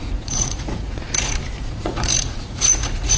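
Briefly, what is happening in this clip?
Mini socket ratchet wrench clicking as it is swung back between turns, backing out a set screw.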